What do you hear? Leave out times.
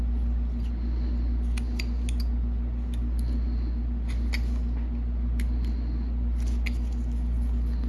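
Carving knife slicing small chips from a block of wood by hand, heard as irregular short snicks and scrapes. A steady low hum runs underneath and is the loudest sound.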